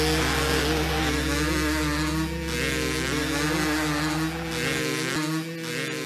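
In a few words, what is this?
dirt bike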